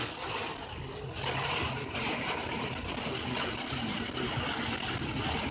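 Hail and heavy rain drumming on a car's roof and windshield, heard from inside the cabin: a loud, dense, steady clatter of small impacts.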